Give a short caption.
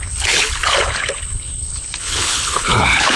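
Shallow creek water splashing and sloshing in irregular bursts as someone wades, scoops gravel by hand and dunks and works a wooden screen sifter, with water trickling back through the mesh.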